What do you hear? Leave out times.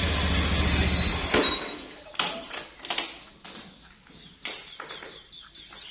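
Motor scooter engine running as it rides in, growing louder.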